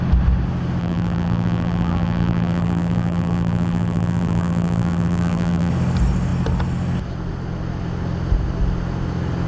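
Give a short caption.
Street ambience with traffic noise and a steady low hum of idling vehicle engines. The sound changes abruptly a few times.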